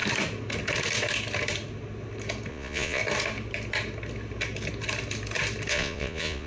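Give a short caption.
Toy packaging being handled and pulled apart while a WWE Elite action figure is unboxed: irregular clusters of clicks and crinkles.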